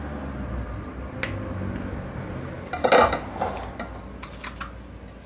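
Glass mixing bowl clinking and knocking as a raw stuffed chicken is handled in it. There are scattered light clicks and one louder clatter about three seconds in.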